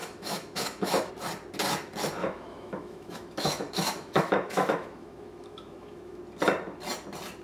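Table knife scraping butter across the crisp toasted face of a sliced hot cross bun, in quick repeated strokes about two or three a second, pausing for a moment about two-thirds of the way through before starting again.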